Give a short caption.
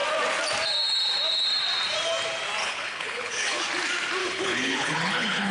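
Basketball game in a gym: the crowd's and players' voices go on throughout, with a basketball bouncing and scattered knocks on the court.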